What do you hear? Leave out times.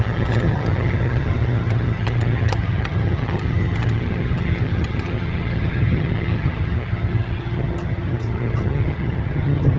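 An Amtrak passenger train's stainless-steel coaches rolling close past, with a broad rush of wheel and air noise over a steady low rumble.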